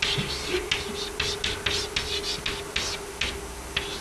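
Chalk writing on a blackboard: a string of sharp, irregular taps as the chalk strikes the board, with short scratchy strokes between them.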